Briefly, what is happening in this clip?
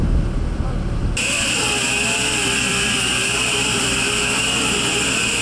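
Sewer repair machinery: a low engine rumble.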